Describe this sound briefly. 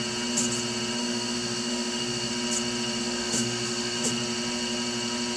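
Electric potter's wheel motor running with a steady whine.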